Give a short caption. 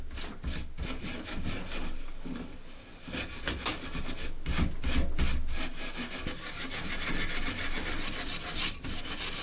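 Steel wool scrubbing back and forth over a wooden chair frame, rubbing off old varnish softened by stripper. It makes a rasping rub, stroke after stroke; the strokes come faster and closer together in the later part.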